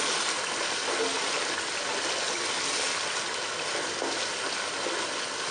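Chicken korma masala sizzling in a nonstick pot while a spatula stirs and turns it, with a few light clicks of the spatula against the pot.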